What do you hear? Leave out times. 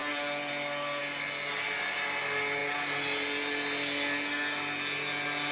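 Electric hand planer running under load as it shaves wooden boards.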